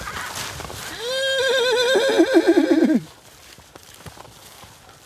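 A horse whinnying once for about two seconds, a high quavering call that drops sharply in pitch at the end.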